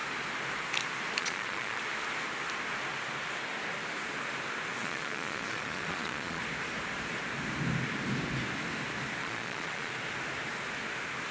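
Steady background hiss with a few faint clicks from the paper sticky-note pads being handled, and a brief low murmur about seven and a half seconds in.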